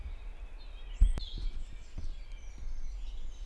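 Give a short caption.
Songbirds calling and singing, several overlapping short calls and trills, over a steady low rumble, with a few sharp clicks.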